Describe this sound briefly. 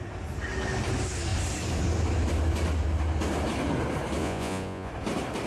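Commuter train horn blasts.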